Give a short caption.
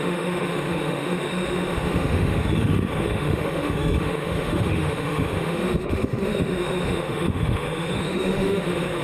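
Hexacopter's six brushless electric motors and propellers whirring steadily in flight, heard from the craft's own onboard camera. The whine drifts slightly in pitch as the throttle changes.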